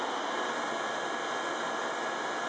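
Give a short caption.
An 1878 Goddard & Massey compound rotative beam engine being turned over without steam, by the machinery that drives it. It makes a loud, steady whirring hiss that does not vary.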